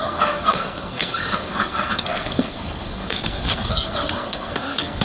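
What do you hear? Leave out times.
Irregular sharp knocks and taps, some loud, with chickens clucking faintly between them.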